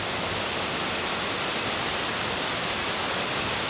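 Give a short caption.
Sekumpul Waterfall's falling water rushing as an even, unbroken hiss.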